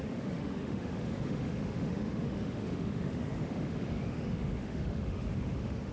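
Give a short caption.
Ocean surf breaking and washing in, with wind buffeting the microphone as a steady low rumble.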